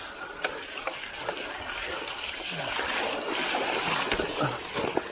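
Mountain bike tyres rolling through mud and shallow puddles, splashing steadily, with sharp clicks and knocks from the bike jolting over the rough, rutted ground. The splashing swells in the middle, and a few louder knocks come near the end.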